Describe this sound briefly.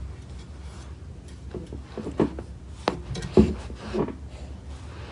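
A small Shih Tzu-Pomeranian puppy scuffling and pawing on carpet at a person's bare foot: faint rubbing with a handful of short soft thumps.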